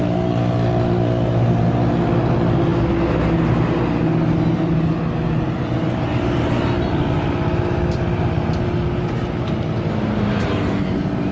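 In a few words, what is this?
engine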